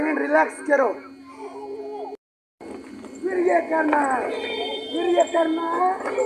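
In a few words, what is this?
children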